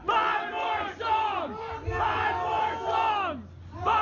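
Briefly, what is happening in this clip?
Crowd of many voices shouting and yelling in a loud, continuous stretch between songs, with no instruments playing and a low steady hum underneath.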